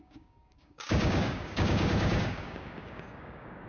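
Tripod-mounted heavy machine gun firing two short bursts of automatic fire, the first about half a second in and the second just after, with the report echoing and fading away afterwards.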